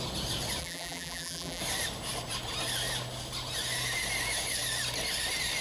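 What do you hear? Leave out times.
Electric radio-controlled monster trucks driving on dirt, their motors and gearboxes whining high, the pitch wavering up and down with the throttle.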